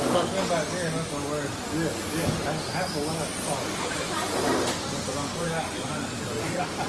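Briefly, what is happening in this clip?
Radio-controlled touring cars racing on a carpet track: the whine of their motors rises and falls as the cars pass one after another.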